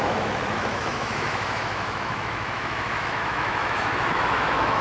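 Steady wind rushing over the microphone outdoors, an even hiss without any distinct events.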